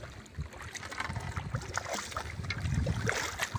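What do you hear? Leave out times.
Water lapping and splashing at the shoreline.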